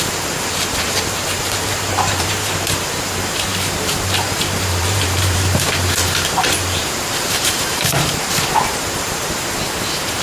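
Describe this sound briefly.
Manx kitten's paws and claws scrabbling and scratching around in a bathroom sink strewn with potting mix: scattered light scratches and taps.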